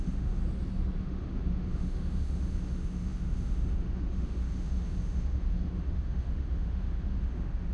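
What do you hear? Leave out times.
Commuter train running at speed, heard from inside a passenger car: a steady, loud rumble of wheels on rail.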